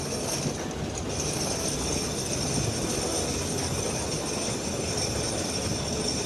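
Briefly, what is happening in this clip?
Vintage wooden electric tram running on its rails, heard from inside the car: a steady rumble with a continuous high wheel squeal over it.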